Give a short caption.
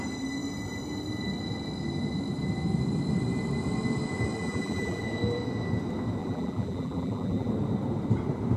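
Electric multiple-unit train moving along the platform.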